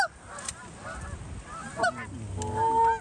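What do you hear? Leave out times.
A flock of Canada geese honking, many birds calling over one another in quick overlapping honks.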